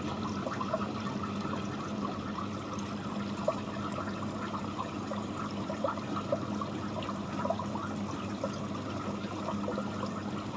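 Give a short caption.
Aquarium sponge filter bubbling and trickling steadily, with many small crackling pops of bursting bubbles over a steady low hum.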